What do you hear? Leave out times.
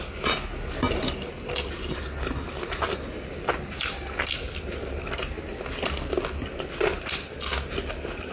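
Close-miked chewing of a mouthful of rice with crisp fried bitter gourd (karela bhaji).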